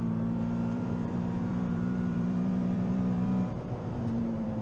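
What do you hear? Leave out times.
Honda Civic EG's B18C Type R 1.8-litre VTEC four-cylinder engine running hard around a circuit, heard from inside the cabin.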